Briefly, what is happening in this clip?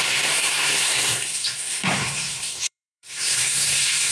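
Running water pouring steadily, with a low steady hum beneath.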